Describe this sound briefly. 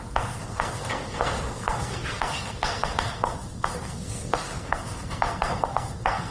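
Chalk tapping and scraping on a blackboard as a matrix of numbers and symbols is written.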